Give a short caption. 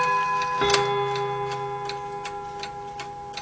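Sessions mantel clock striking the hour on its two-note bim-bam gongs: strikes alternating between two pitches.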